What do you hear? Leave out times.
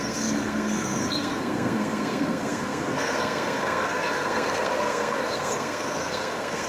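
Passing road traffic: engine hum that rises and fades several times.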